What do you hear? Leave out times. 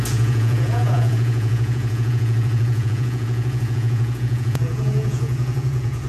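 Suzuki Raider 150's single-cylinder four-stroke engine catching as soon as it is kick-started.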